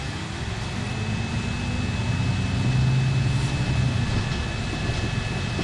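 City bus engine pulling away and accelerating, heard from inside the passenger cabin. The engine note rises over the first three seconds and then settles, with a thin steady high whine beneath it.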